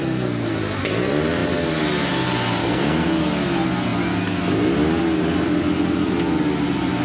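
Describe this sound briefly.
Motorcycles with their silencers removed, revved hard again and again.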